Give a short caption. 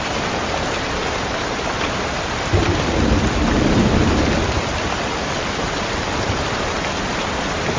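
Steady heavy rain, an even hiss, with low rumbles of thunder.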